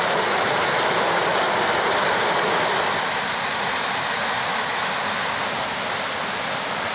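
Whitewater river rapids rushing loudly over boulders, a steady wash of water noise that drops a little in level about halfway through.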